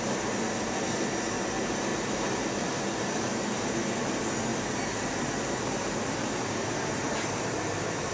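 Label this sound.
room noise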